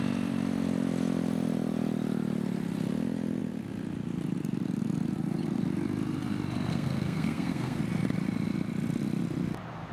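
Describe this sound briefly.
Several small racing kart engines running at speed, their pitch rising and falling as the karts accelerate, brake and pass.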